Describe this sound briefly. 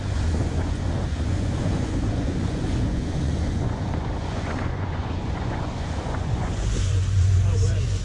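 Fishing boat running fast across open water: a steady low engine drone under the rush of the wake and wind buffeting the microphone.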